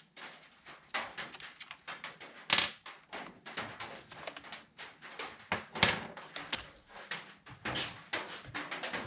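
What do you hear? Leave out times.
Chainsaw housing parts, screws and hand tools clicking and knocking on a wooden workbench as the saw is taken apart. A steadier stretch of scraping and rattling comes in the latter part.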